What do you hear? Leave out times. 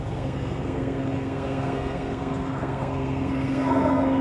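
Helicopter flying overhead.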